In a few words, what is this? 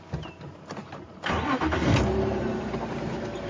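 vehicle engine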